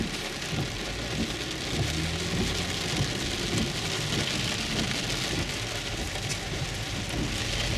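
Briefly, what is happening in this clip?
Heavy rain falling on a moving car's roof and windshield, heard from inside the cabin of a 2011 Infiniti EX35, over a low rumble of tyres on the wet road.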